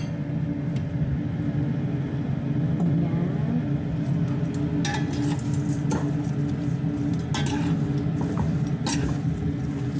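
Metal spoon stirring spiced raw chicken pieces in a stainless steel pot to mix in the spices, with several sharp clinks and scrapes of spoon on pot over a light sizzle of frying. A steady low hum runs underneath.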